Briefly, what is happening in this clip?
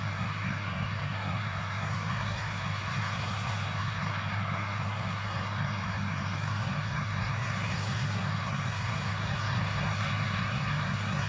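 Fendt 415 Vario TMS tractor's four-cylinder diesel engine running steadily under load while pulling a reversible plough.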